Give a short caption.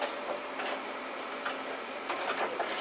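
Ratchet wrench clicking in quick irregular runs as a bolt is turned.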